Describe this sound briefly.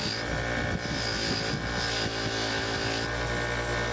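Six-inch bench buffer running steadily with a motor hum while a small brass piece is polished against its cloth wheel.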